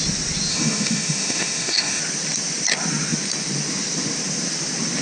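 Four short, sharp clicks and taps, the loudest about two and three seconds in, over a faint steady outdoor hiss.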